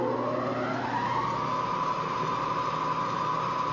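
Moore jig borer spindle spinning up. Its whine rises in pitch over about the first second, then the machine runs steadily at speed.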